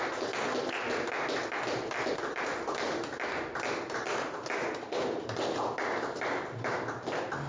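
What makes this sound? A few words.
clapping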